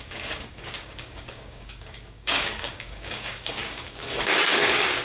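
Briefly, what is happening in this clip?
Rustling and small knocks from handling flat-pack metal file cabinet parts and a paper instruction booklet.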